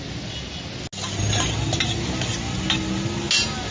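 Pav bhaji sizzling on a large iron tawa griddle, with metal spatula and steel bowl clicking and scraping against it several times; the sharpest clink comes about three and a half seconds in. Before that, for about a second, a steady street background, cut off abruptly.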